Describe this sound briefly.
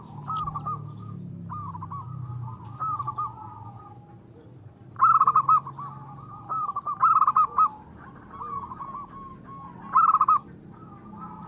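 Zebra dove (perkutut) singing steadily.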